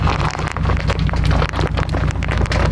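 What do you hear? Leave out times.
Bubble wrap popping and crackling in a dense, continuous stream as a pickup truck's off-road tire rolls slowly over it and drags it round, with the truck's engine running as a low steady hum underneath.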